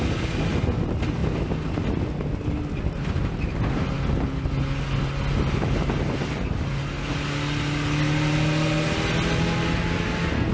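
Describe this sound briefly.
Four-cylinder dirt-track race car engine heard from inside the cockpit at racing speed. It revs up hard and eases off over and over, with steady tyre and wind noise underneath.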